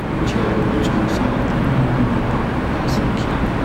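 A steady low rumbling noise that builds slightly louder, with a few faint light scratches over it, likely a marker on the whiteboard.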